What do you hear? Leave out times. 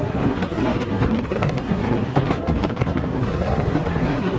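Strong storm wind blowing across the microphone, a loud steady rush with frequent crackling gusts.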